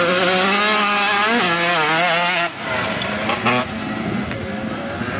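Dirt bike engine revving, its pitch rising and falling rapidly as the throttle is worked. It breaks off sharply almost two and a half seconds in, and a quieter, steadier dirt bike engine note follows.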